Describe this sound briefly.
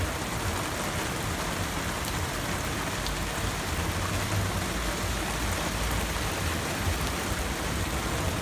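Heavy rain pouring onto a flooded asphalt street, a steady dense hiss of drops splashing into standing water.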